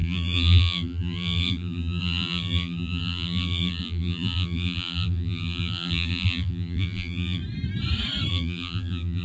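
Peregrine falcon chicks giving food-begging calls while the adult feeds them, calls following one another every half second or so over a steady low rumble.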